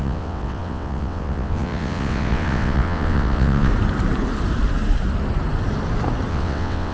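City street traffic noise, a steady hiss of cars on wet road that swells between about one and a half and three and a half seconds in, over a low rumble of wind on the microphone.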